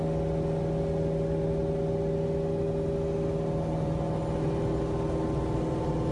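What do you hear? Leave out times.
Steady drone of a Cessna 340A's twin turbocharged Continental six-cylinder engines and propellers in level flight, heard inside the cabin: a strong low hum with several steady tones above it, some fading in and out.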